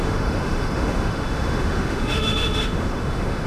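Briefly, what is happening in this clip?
Motorcycle on the move: a steady rumble of engine, road and wind on the microphone.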